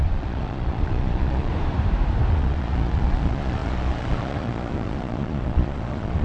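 Ocean surf washing in, swelling about halfway through, with wind buffeting the microphone as a low rumble.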